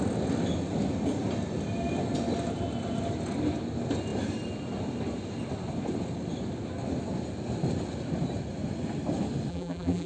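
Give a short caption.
Netaji Express passenger train running on the track.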